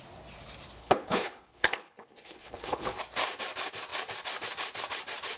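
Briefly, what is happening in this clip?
A small strip of wood rubbed back and forth by hand on a sheet of sandpaper laid flat, a rasping stroke with each pass.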